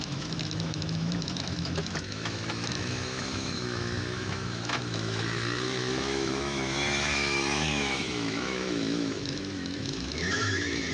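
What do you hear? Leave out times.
Off-road 4x4's engine revving hard in the cab, the revs rising and falling again and again as it struggles up a steep muddy slope.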